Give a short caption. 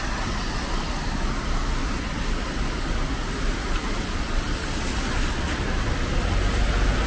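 City street traffic noise: a steady hum of passing vehicles.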